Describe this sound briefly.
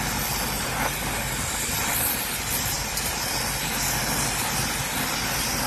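Gas torch flame hissing steadily while brazing carbide teeth onto an earth auger blade with brass filler rod.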